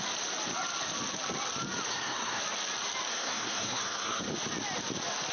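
Steady rushing and splashing of water on a water park lazy river, with faint children's voices calling over it.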